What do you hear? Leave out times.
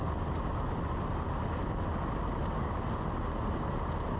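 Cessna 172 engine and propeller droning steadily in flight.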